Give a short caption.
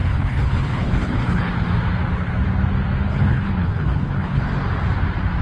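Steady low hum of a road vehicle's engine idling close by, over a rumble of street traffic.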